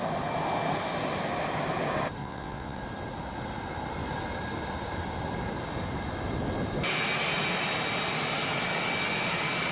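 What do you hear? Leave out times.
F/A-18 Hornet jet engines running on the ground: a steady high whine over a rushing noise. It changes abruptly in pitch and loudness several times, and after the last change a deeper steady hum joins in.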